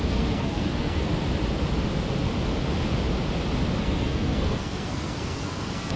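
Steady, loud rushing of a waterfall close by, with sudden shifts in its tone a little after the start and again near the end.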